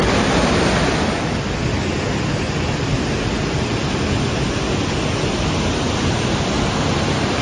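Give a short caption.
The Radovna river rushing over rapids and small cascades, a steady noise of running water.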